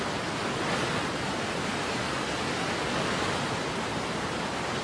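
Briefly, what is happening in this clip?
Steady rushing of a waterfall, an even wash of water noise with no separate events.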